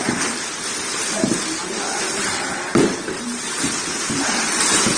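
Clear cellophane basket wrap crinkling and rustling as it is pulled and torn open by hand, with one sharp knock about three seconds in.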